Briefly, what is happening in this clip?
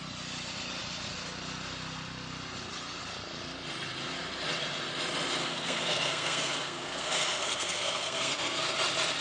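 Billy Goat power rake running under load, its small single-cylinder gas engine humming steadily while the spinning dethatching blades rip through dead grass and thatch.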